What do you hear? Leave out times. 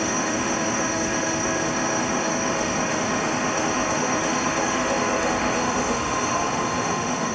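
Gear-cutting machine cutting the teeth of a large gear under a flood of coolant: a steady machine whir with liquid spraying and splashing.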